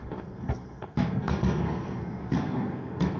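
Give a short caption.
Aerial fireworks shells bursting.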